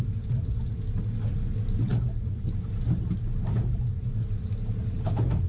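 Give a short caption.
Wind buffeting the camera microphone on an open boat: a steady low rumble, with a few faint knocks.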